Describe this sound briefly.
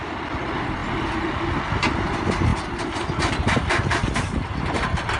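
Heavy Hyundai Xcient diesel dump trucks running while a raised tipper bed unloads soil and rock.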